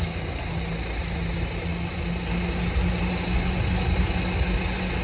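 Low, steady rumble of an idling engine, with a faint constant hum.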